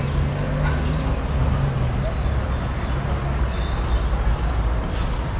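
Outdoor town ambience: a steady low rumble of distant traffic, with faint bird chirps coming through high above it a few times.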